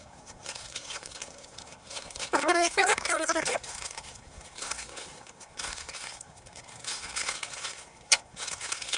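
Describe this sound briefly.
A plastic bag of potting soil crinkling and rustling as soil is scooped out of it by hand and tipped into clear plastic terrarium boxes.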